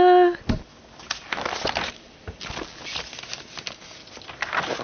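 A woman's voice trails off on a long held note, then a sharp click. After that comes faint, irregular rustling and tapping of paper as a thick stack of printed notes is handled and written on.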